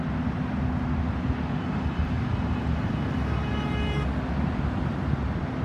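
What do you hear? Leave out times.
Steady road traffic noise mixed with wind rumbling on the microphone.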